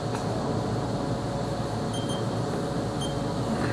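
Steady machine-shop hum with a low drone and faint steady tones, broken by one light click near the start.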